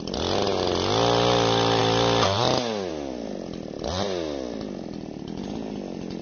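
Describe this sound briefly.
Carver Promo two-stroke petrol chainsaw running, its engine speed rising and falling several times, from bursts at high revs back down to idle.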